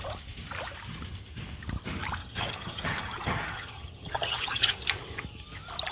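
Shallow muddy water splashing and trickling in short, irregular bursts as hands work through it.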